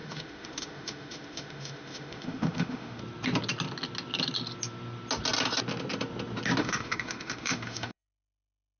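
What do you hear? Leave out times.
Kitchen knife dicing an onion on a wooden cutting board.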